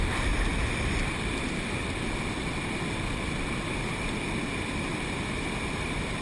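Steady rush of a small mountain stream running over rocks and little cascades, heard faintly and evenly.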